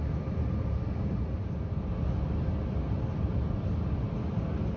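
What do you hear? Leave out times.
Steady cabin noise of an airliner in flight: a low drone of engines and rushing air.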